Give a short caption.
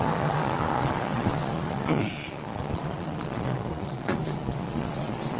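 A motor vehicle engine running steadily under broad road and wind noise.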